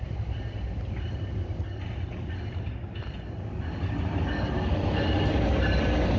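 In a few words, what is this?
passenger train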